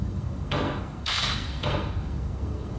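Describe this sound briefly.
A handful of sharp, irregularly spaced taps and clicks.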